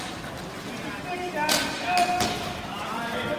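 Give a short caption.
Voices calling and shouting across a ball hockey rink, with frequent sharp clacks and thuds of sticks and the plastic ball, some hitting the boards.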